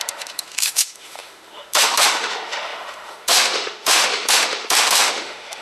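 Semi-automatic pistol fired rapidly: two fainter shots about half a second in, then about seven loud shots, mostly in quick pairs, between about one and a half and five seconds in.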